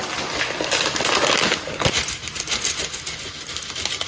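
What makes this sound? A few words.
snack bag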